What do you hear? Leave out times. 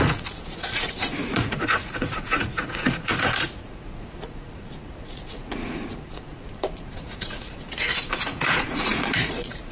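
The Acer Extensa EX2519 laptop's motherboard being fitted by hand into its plastic base: irregular clicks, taps and scraping of the board against the plastic.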